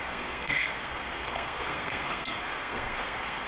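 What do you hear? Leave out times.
Metal forks clinking lightly against ceramic plates while spaghetti is eaten: scattered single clicks.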